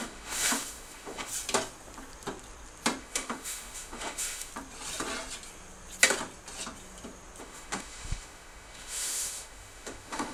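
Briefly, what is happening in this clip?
Metal spoon scraping and clinking against an aluminium saucepan, irregular knocks and scrapes, while minced pork is stirred and broken up in hot water.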